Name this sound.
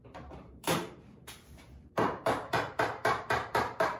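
handsaw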